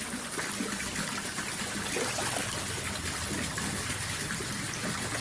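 Steady splashing and gushing of water in a koi tank, where an inflow churns the surface among a crowd of koi, with one louder splash just under two seconds in.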